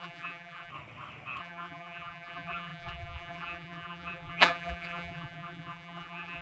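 Frogs calling in a steady chorus of short croaks, repeating evenly several times a second. A single sharp click cuts through about four seconds in.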